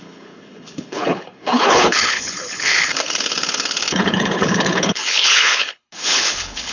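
Pneumatic impact wrench rattling hard on a car wheel's lug nut for about four seconds, then cutting off sharply, after some lighter tool clatter.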